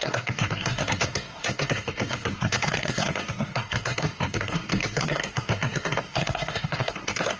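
Fast, continuous typing on a computer keyboard: a steady stream of keystroke clicks as a phrase is typed out.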